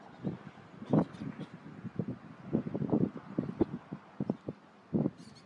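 Outdoor football-match ambience: scattered distant shouts from the players and short knocks, over a light steady hiss.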